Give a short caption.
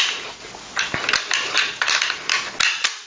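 Sharp metal clicks and clacks of a Mossberg 500 shotgun's bolt, bolt slide (action bars) and fore end being fitted into the receiver and slid by hand.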